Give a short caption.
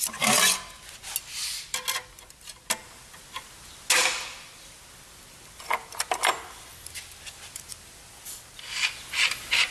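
Metal exhaust springs being unhooked from a snowmobile's Y-pipe with a spring-puller tool: scattered metallic clinks and scrapes, with a few sharp clinks that ring briefly.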